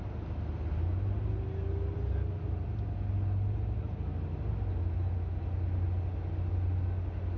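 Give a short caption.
Bus engine and road noise heard from inside the passenger cabin.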